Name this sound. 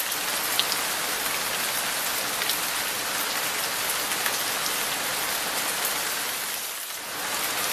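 rain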